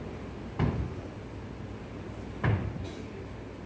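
Two sharp foot stamps on a stage, nearly two seconds apart, over steady room noise.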